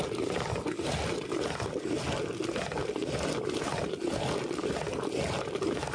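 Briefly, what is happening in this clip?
Milk being churned in a clay pot with a wooden churning stick spun back and forth by a rope: a loud, fast, steady rhythmic sloshing and knocking.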